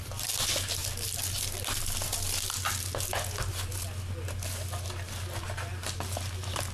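Plastic wrapping crinkling and tearing in quick, irregular crackles as a box of trading cards is unwrapped and its foil packs are handled, over a steady low hum.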